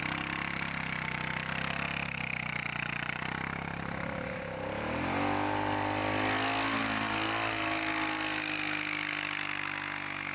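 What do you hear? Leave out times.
Honda Rubicon 520 ATV's single-cylinder engine running as it ploughs through deep snow on Camso X4S rubber tracks, coming closer.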